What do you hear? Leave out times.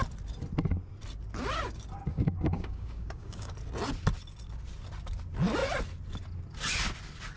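Zippers on an Adventure Kings rooftop tent's canvas and mesh window panels being pulled in several quick strokes, with the fabric rustling and being handled between them.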